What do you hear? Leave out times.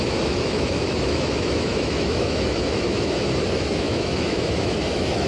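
Steady rushing wind noise on the microphone, with an uneven low rumble throughout.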